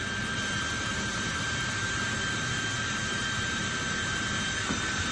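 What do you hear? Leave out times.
Cordless drill with a hole saw cutting a hole through the wall of a clear plastic storage tote, running steadily with a high whine.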